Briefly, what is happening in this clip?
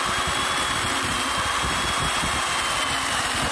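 A power tool spinning a cutter that mills out the aluminium crankcase of a Honda Dio scooter, to make room for a 52.6 mm big-bore crankshaft. It runs steadily with a whine that wavers up and down in pitch.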